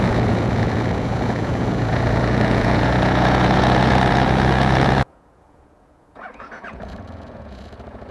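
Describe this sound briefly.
BMW G650GS single-cylinder motorcycle engine running steadily and loudly at road speed.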